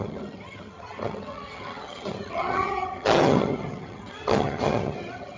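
Heavy thuds of wrestlers' bodies hitting a wrestling ring's mat. One sharp thud comes right at the start, the loudest heavy boom about three seconds in, and a smaller thud a second later, with crowd voices in between.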